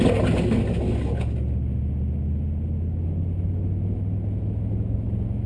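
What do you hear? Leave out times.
Audi car's engine heard from inside the cabin at track speed.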